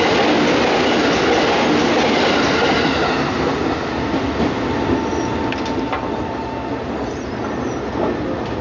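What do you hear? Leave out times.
Electric commuter train passing over a level crossing.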